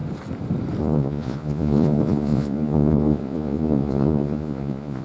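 Gusting wind buffeting the microphone: a rough low noise that swells and eases every second or so.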